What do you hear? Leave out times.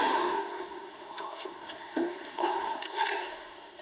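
Knocks and clatters from shower cabin parts being handled and fitted against the cabin during assembly.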